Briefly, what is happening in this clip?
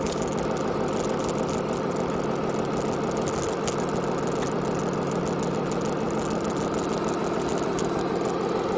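Radio-controlled Scania R620 model truck driving, heard from on its own trailer: a steady motor and drivetrain hum with a whine that slowly rises and falls as its speed changes.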